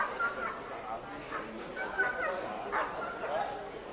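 A dog barking and yelping in short, repeated high calls, over people talking.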